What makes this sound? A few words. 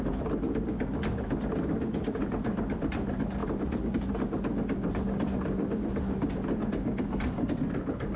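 log flume lift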